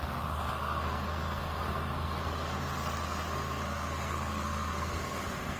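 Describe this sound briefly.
John Deere 4020 tractor's six-cylinder engine running as the tractor pulls away and drives around.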